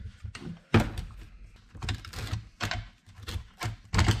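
Irregular knocks and clunks of hand tools against a metal HVAC actuator housing on a workbench as it is pried and handled for scrap. The sharpest knock comes about a second in, with a heavier pair near the end.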